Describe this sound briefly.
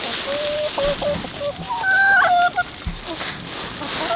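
Backyard chickens clucking, with scattered short pitched calls and many light clicks.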